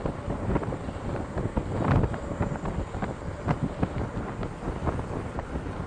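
Wind buffeting the microphone on a moving mountain bike, with many irregular knocks and rattles from the bike on a rough surface.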